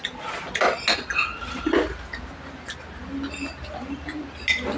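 Metal spoons clinking and scraping against plates of mung bean porridge: a few light, sharp clicks spaced irregularly, about a second apart.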